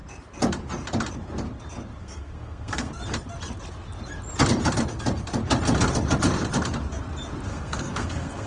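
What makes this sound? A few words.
train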